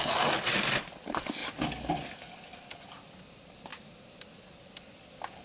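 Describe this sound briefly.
Metal straightedge scraped across wet cement render on a wall, leveling the plaster in long scraping strokes.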